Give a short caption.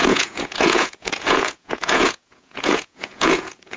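Close-up mouth sounds of peanut M&M's candies being chewed.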